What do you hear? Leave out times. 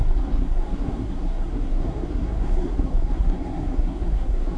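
Steady road and engine rumble inside a car cruising at highway speed, with tyre noise on the road and the engine running under light load.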